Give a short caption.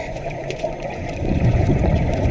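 Scuba breathing heard underwater through a camera housing.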